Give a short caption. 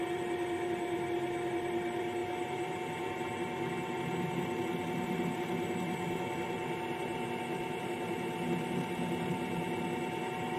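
Home-built CNC lathe running a finishing cut on a steel bar: the spindle turns at a steady speed, giving a loud, even whine of several fixed pitches as the tool feeds along the work.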